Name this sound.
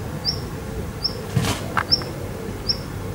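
black redstart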